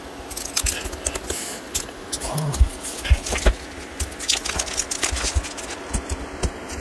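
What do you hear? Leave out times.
Fingers and fingernails picking at thin packing tape on plastic-wrapped comic bags: quiet, irregular crinkles, scratches and sharp plastic clicks.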